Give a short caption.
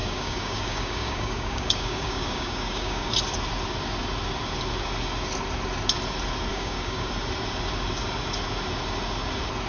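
Scampi sauce simmering in a stainless steel frying pan on an induction hob: a steady sizzle over a constant hum.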